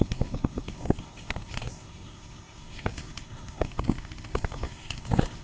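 Phone-microphone handling noise: irregular clicks and crackles at uneven spacing over a steady hiss.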